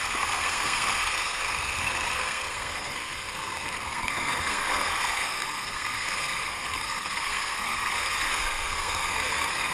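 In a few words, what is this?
kayak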